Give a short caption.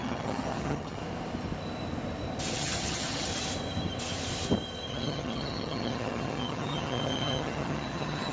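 Diesel-pushed push-pull commuter train rolling slowly past, wheels squealing as it slows into the station.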